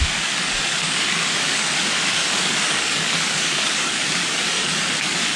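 Steady rain falling through the forest onto fallen leaves, an even hiss throughout. A couple of low thumps come just after the start.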